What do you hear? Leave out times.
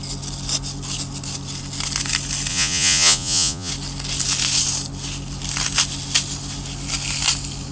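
Dry floral foam bars crushed and crumbled in a gloved hand: crisp, irregular crunching and crackling.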